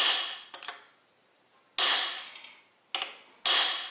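Hammer knocking a steel drift against an oil-pump locating dowel pin in a small-block Chevy rear main bearing cap, to nudge the pin over and close up the pin spacing. Three sharp metallic blows, each ringing briefly, with a lighter tap just before the last.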